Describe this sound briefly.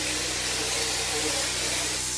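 Drywall texture hopper gun spraying thinned joint compound, a loud steady hiss of compressed air, over the steady hum of the pancake air compressor's motor.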